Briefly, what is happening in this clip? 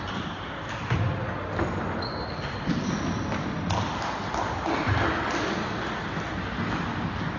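Celluloid-type table tennis ball clicking off bats and bouncing on the table in quick rallies, with thuds of players' feet on the wooden hall floor.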